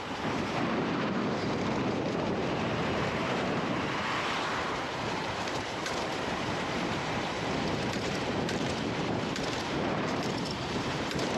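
Wind rushing over the microphone of a moving 72-volt electric bike: a steady rumbling rush with no engine note. Several short clicks come through in the second half.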